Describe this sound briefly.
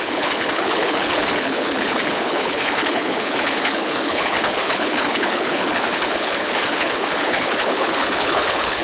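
Freight train's tank cars and boxcars rolling past close by: a loud, steady noise of steel wheels running on the rails.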